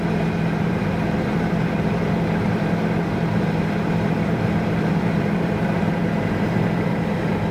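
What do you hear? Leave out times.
Helicopter in flight heard from inside the cabin: a steady drone of engine and rotors with a strong low hum.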